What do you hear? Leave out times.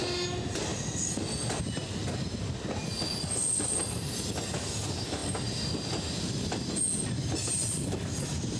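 Indian Railways express train's sleeper coach running at speed: a loud steady rumble of the wheels on the track with a constant rattle and clatter, and thin high squeals from the wheels now and then.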